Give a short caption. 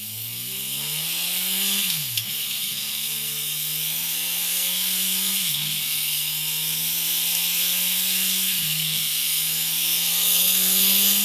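Honda CB1000R's inline-four engine revved in quick blips and slow climbs, heard first through the stock exhaust.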